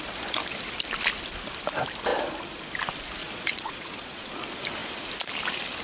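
Spring water trickling down a narrow channel in the grass, with scattered sharp ticks and little splashes.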